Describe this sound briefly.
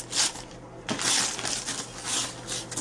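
Wrapping paper being torn off a gift box in about four quick rips, with paper crinkling between them.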